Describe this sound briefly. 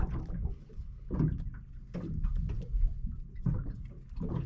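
Irregular knocks and clunks in an aluminium dinghy.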